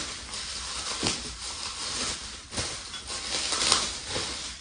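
Plastic bubble wrap crinkling and rustling in irregular crackles as it is pulled off a wrapped china teacup by hand.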